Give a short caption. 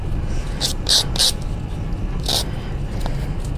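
Emery-board nail file scraping along the paper-covered edge of a small cutout piece, sanding off the excess paper.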